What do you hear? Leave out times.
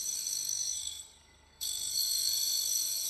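Tool grinder's wheel grinding a cutter's edge: two passes of high-pitched, many-toned grinding noise as the tool is drawn across the wheel.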